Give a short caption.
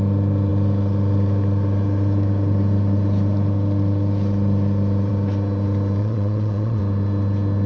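Electric home mochi maker running with a steady motor hum as its paddle kneads a ball of steamed glutinous rice into mochi dough.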